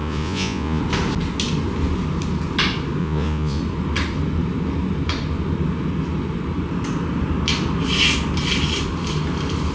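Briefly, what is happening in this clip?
Scattered clinks and light knocks of dishes and cutlery over a steady background hum.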